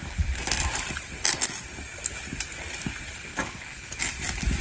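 Metal tongs clicking and tapping against a wire grill rack as roasting tomatoes are turned over: scattered light clicks and knocks at irregular intervals.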